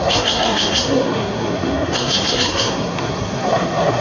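A small bird singing a short phrase of rapid, high chirps, about half a dozen notes, repeated three times about two seconds apart.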